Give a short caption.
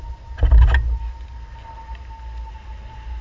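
The twin Ford 351 V8 engines of a 1977 Safari 28 flybridge boat running at low speed as it motors out of its slip: a steady low rumble with a faint whine that sinks slightly in pitch.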